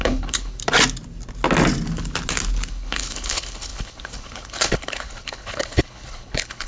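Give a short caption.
Cardboard baseball-card box being torn open and its clear plastic wrap crinkled and pulled off: an irregular run of tearing and crinkling with sharp louder rips.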